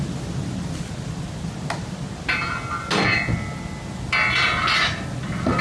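Metal harness fittings clinking and jingling in several short bursts as a horse is being hitched, with a sharp knock about three seconds in that is the loudest sound.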